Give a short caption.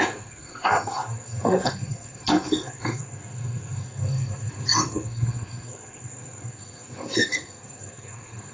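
Rice being dished from a rice cooker onto a ceramic plate: scattered knocks, clinks and scrapes of the cooker lid.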